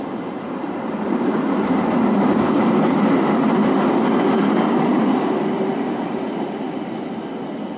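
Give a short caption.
A city tram passing close by on street track.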